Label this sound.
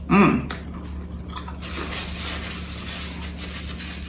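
fried seafood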